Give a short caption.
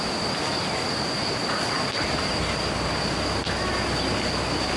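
Insects in the meadow grass trilling steadily at one high pitch without a break.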